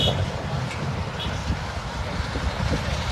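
Outdoor background noise: a low, steady rumble of wind on the microphone and distant road traffic, with one brief high chirp right at the start.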